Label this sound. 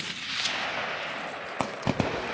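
rifle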